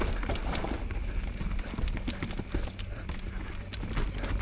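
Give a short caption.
Mountain bike riding down a rough trail: tyres on dirt and rock, with a constant clatter of sharp knocks and rattles from the bike over bumps. A steady low hum lies underneath.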